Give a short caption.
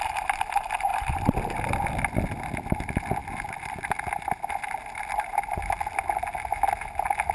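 Muffled underwater sound recorded through a GoPro's waterproof housing.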